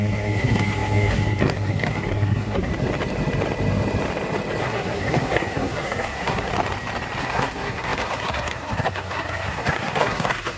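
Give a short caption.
Road and wind noise of a moving vehicle heard from inside it.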